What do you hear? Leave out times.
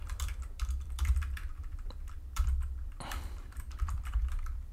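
Typing on a computer keyboard: irregular runs of clicking keystrokes.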